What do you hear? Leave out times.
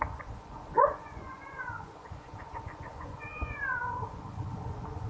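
A cat mewing softly, three short mews that rise and fall in pitch.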